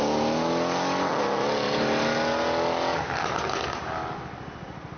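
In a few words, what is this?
car exhaust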